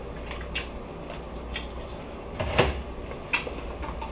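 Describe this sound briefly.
A person chewing rotisserie chicken close to the microphone: soft, irregular mouth clicks and smacks over a low steady hum.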